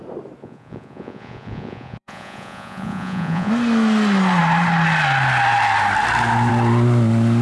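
Hillclimb race car engine growing loud, its pitch rising briefly and then dropping steadily as it comes off the throttle. The tyres skid and squeal for about two seconds, then the engine settles into a steady low note.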